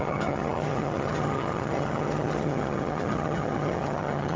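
R-32 subway train running slowly along a station platform, heard from inside the front car: a steady loud rumble and hiss of the running train. A high wheel squeal stops about half a second in.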